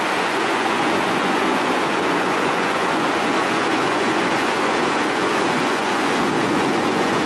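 Steady rush of river water pouring through a regulator's gates and churning white below it, an even hiss with no breaks.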